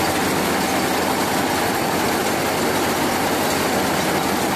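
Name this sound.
paddy thresher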